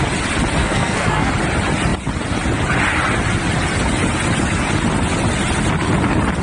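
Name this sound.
wind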